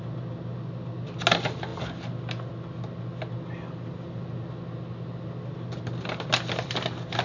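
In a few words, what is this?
plastic pouch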